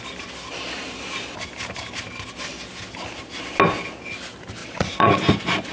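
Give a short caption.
A wooden rolling pin rolling out bagel dough on a floured wooden countertop: a soft rubbing.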